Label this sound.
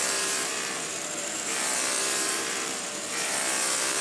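hair clippers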